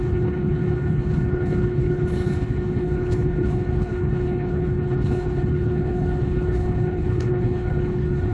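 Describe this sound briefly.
Cabin noise inside an Airbus A319-132 taxiing after landing: its IAE V2500 turbofans idling under a steady low rumble with constant hums.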